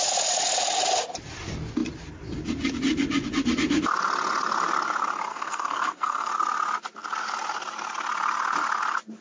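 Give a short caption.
Wood vessel spinning on a lathe while it is sanded and cut with a turning tool.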